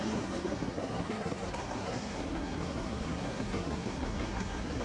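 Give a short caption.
Freight train cars rolling past close by: a steady rumble of steel wheels on the rails with clickety-clack.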